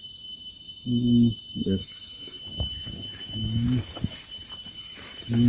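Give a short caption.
Steady high chorus of crickets and other insects.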